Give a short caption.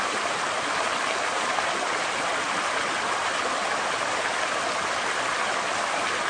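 Shallow mountain stream rushing steadily over rocks and small rapids.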